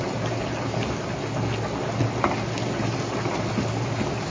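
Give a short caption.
Mutton pickle bubbling in oil in an aluminium pot, a steady simmering hiss as the added lemon juice cooks off.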